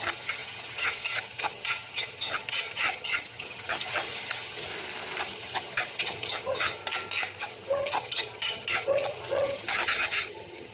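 Steel ladle scraping and knocking against a black kadai as onions are stirred in hot oil, in quick irregular strokes over a steady frying sizzle.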